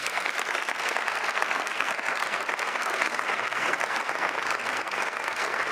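An audience applauding, a dense and steady clapping.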